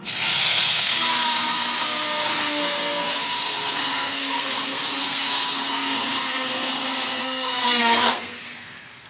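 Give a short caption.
Corded power tool cutting through the flatbed's metal rail in two runs.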